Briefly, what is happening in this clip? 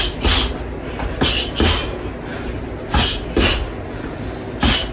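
A boxer's sharp hissing exhales, in quick pairs with each punch of a one-two combination.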